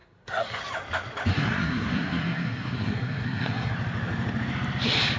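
Ducati Multistrada 1200's L-twin engine being started: the starter cranks for about a second, the engine catches, and it then idles steadily. A brief hiss comes near the end.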